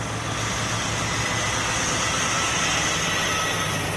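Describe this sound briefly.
Heavy diesel trucks passing one after another at low speed, engines running with a steady low rumble over tyre noise.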